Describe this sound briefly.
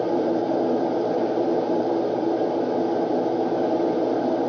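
A steady, even background hum and hiss that does not change.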